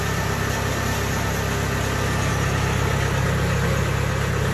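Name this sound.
combine engine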